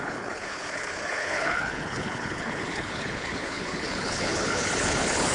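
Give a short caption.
Onboard sound of a 1/10-scale RC short course truck lapping a paved track: a constant rush of wind and tyre noise, with the electric motor's whine rising and falling again and again through the corners.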